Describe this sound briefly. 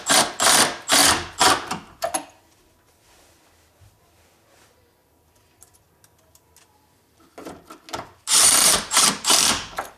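Milwaukee cordless drill-driver driving long screws into cabinet and wall blocking.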